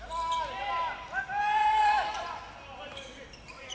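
Men shouting long, high-pitched calls across a football pitch during play, with a few sharp thuds of a football being kicked.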